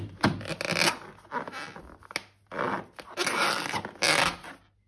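Irregular crinkling and scraping handling noises as balloons and slime are worked by hand, stopping about four and a half seconds in.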